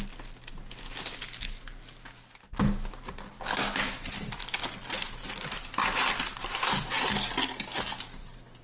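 Plastic shrink wrap crinkling and tearing as it is stripped off a Panini Mosaic football card box, followed by the rustle of the opened box and its wrapped card packs being handled. There is a sharp, loud burst of crinkling about two and a half seconds in.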